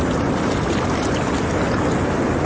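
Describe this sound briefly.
Sea surf washing in on the shore, a steady rushing noise that swells and falls back in long surges.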